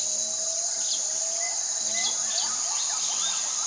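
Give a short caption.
Tropical forest ambience: a steady, high-pitched insect drone with many bird calls over it, including a series of short rising whistles.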